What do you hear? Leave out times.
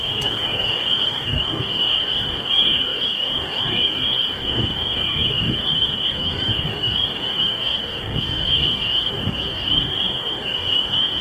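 A spring frog chorus at night: a dense, steady chorus of many overlapping high, rising calls.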